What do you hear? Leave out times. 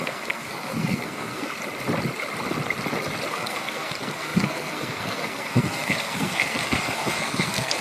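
Wind buffeting the microphone in irregular gusts over a steady rush of wind and small waves, with a faint steady high whine underneath.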